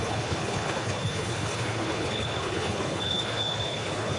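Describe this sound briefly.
Model freight train running on its track: a steady rolling rumble and rattle of wheels and cars.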